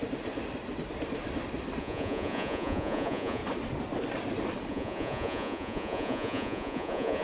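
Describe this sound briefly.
Union Pacific freight train's tank cars rolling past at close range: a steady loud rumble of wheels on rail, with an irregular clickety-clack of wheels over rail joints.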